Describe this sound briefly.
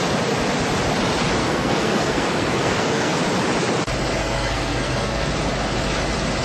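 Military helicopter running, a steady whoosh of rotor and turbine noise.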